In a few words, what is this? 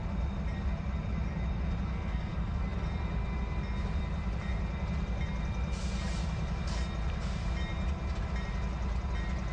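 locomotive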